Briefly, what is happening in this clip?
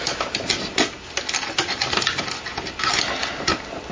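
Irregular small plastic clicks and handling noise as fingers work loose and unplug wire-harness connectors from a circuit board inside a total station's housing.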